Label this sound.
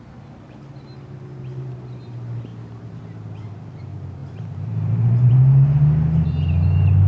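rumble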